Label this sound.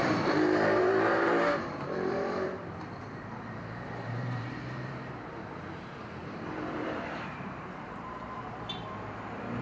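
rooster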